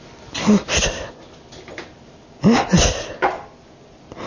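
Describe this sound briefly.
A man's short, breathy non-word vocal sounds, groaning exhalations in several bursts.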